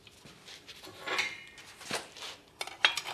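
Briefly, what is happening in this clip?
Steel parts clattering and scraping on a steel welding table as they are handled and set in place.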